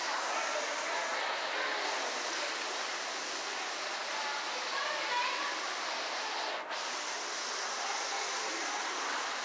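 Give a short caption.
Steady rushing noise of moving water in an aquarium tank's water system, with faint voices of people talking in the background.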